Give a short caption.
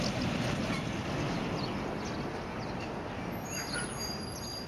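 A heavy vehicle passing.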